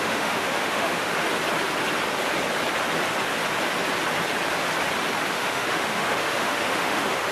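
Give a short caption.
Small waterfall pouring down rocks into a pool.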